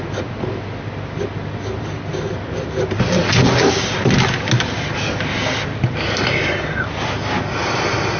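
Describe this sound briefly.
Graphite pencil sketching on sketchbook paper: soft scratchy strokes.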